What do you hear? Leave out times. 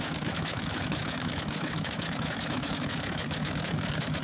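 Old front-engine dragster's supercharged V8 idling, very loud and steady with a fast pulsing exhaust beat and no revving.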